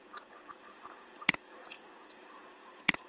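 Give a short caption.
Computer mouse clicking, five short sharp clicks at uneven intervals over a faint steady hiss.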